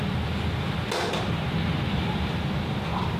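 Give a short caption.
Steady low room hum.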